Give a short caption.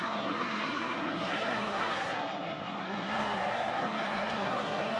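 AV-8B Harrier II's Rolls-Royce Pegasus turbofan running loud and steady while the jet hovers and moves slowly on engine thrust, its nozzles pointed down.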